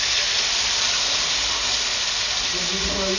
Santiago de Cuba, in the kitchen, cooking rice and beans
6 December 2003